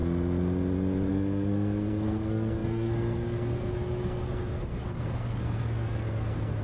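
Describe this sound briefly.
A road vehicle's engine running under way with wind and road noise. Its pitch sinks slowly as it slows.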